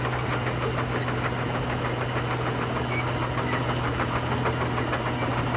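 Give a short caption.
Heavy diesel engine of a dump truck running while its raised bed tips out a load of gravel.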